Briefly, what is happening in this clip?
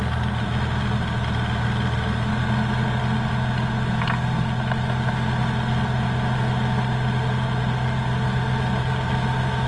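Comco Ikarus C42B ultralight's engine and propeller running steadily in flight, heard from inside the cockpit.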